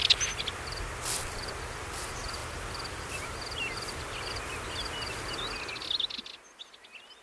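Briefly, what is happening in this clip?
Woodland ambience.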